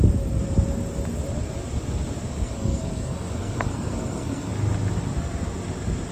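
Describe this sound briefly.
2005 Dodge Ram's 5.9L Cummins inline-six turbodiesel running as the truck pulls slowly away.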